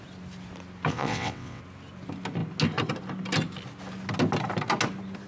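A handful of sharp metal clicks and knocks, spread out, as a steel bracket is handled against a dump truck's steel tailgate and a nut is fitted to bolt it on. A faint steady hum runs underneath.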